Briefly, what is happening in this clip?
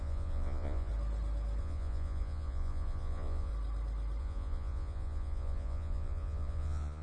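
Caterpillar D7R bulldozer's diesel engine idling steadily, a low rumble.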